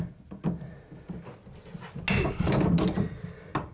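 Hand PEX crimping tool being positioned over a crimp ring on PEX pipe: light clicks and knocks of the metal jaws and handles against the fitting, with a louder clatter about two seconds in.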